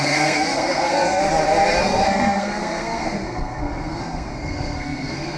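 100cc Parilla reed-valve two-stroke kart engines running on the circuit, their pitch rising and falling as the karts accelerate and pass.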